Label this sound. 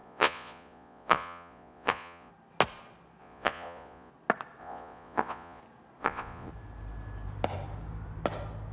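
knocks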